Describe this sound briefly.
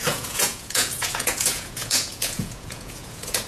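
Scattered small clicks, taps and clatters of a steel tape measure and the paper gauge being handled and set on a wooden board shear bed.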